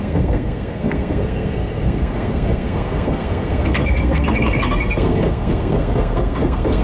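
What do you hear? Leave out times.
Log flume ride machinery running under the rider's log boat.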